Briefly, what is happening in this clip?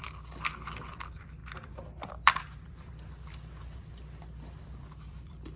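A child chewing a crunchy snack.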